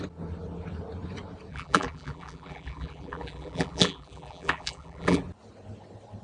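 Clicks and knocks of plastic parts being handled as the circuit boards and cassette mechanism of a Sharp WQ-T281 radio cassette recorder are worked loose and lifted out of its plastic cabinet. About half a dozen sharp clicks, spread out, over a low hum that stops near the end.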